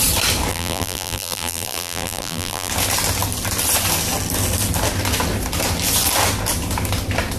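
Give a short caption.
Crispy roasted seasoned seaweed (Bibigo laver) crackling as it is bitten and chewed.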